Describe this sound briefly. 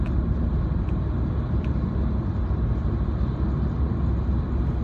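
Steady low road and engine rumble heard from inside a moving vehicle at highway speed.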